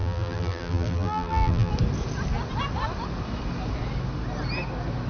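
Busy outdoor promenade ambience: indistinct voices of passers-by talking over a steady low rumble.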